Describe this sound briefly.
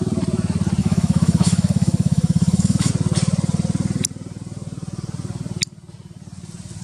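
A small engine running steadily with a low, evenly pulsing rumble.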